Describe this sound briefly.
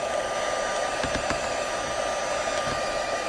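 Stampin' Up! heat tool (a craft heat gun) blowing steadily, its fan running with a thin steady whine, drying damp watercolour paper.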